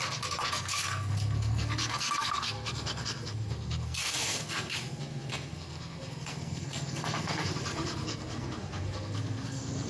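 Small Shih Tzu-type dog panting rapidly with excitement, with a brief louder rush of noise about four seconds in.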